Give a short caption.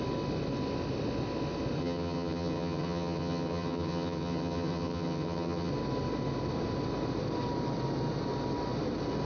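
Airbus A320neo with CFM LEAP-1A turbofans in flight, heard from inside the cabin.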